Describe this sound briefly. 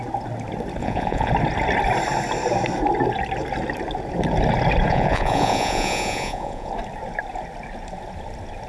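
A scuba diver breathing through a regulator underwater.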